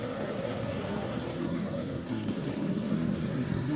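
Early-1960s Ford station wagon's engine being revved hard as the car is driven across a grass paddock, its pitch rising, dropping sharply about two seconds in, then rising again.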